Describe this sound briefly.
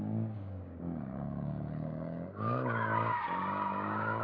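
Nissan S14 drifting: its engine revs up.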